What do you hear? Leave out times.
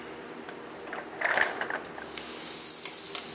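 Paint spray gun hissing as it sprays coating onto a metal roof, in long bursts.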